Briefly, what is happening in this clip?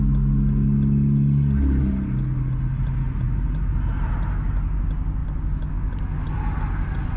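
Straight-piped Jeep Grand Cherokee SRT V8 exhaust heard from inside the cabin.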